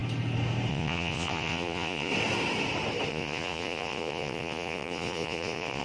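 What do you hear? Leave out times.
Diesel-hauled passenger train passing close by: a steady loud rush of locomotive and wheel-on-rail noise with irregular clicks from the wheels.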